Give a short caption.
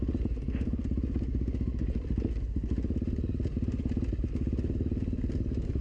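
Trail motorcycle engine running steadily under way, with scattered knocks and clatter from the bike over rough ground.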